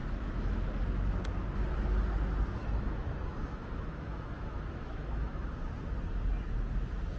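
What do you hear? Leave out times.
Steady road traffic noise, an even wash of passing cars with a heavy low rumble underneath.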